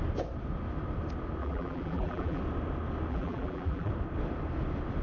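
Bajaj Discover motorcycle's single-cylinder engine running steadily at cruising speed, with strong wind rushing over the camera's microphone.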